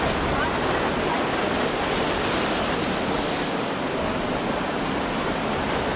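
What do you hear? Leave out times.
Steady rush of breaking waves and churning boat wake in rough water, with faint voices in the background.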